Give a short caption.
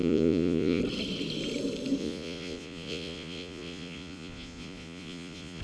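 Scuba regulator exhaust bubbles rushing past the underwater camera housing in three long bursts, one for each of the diver's exhalations, with quieter gaps between breaths. A few faint clicks now and then.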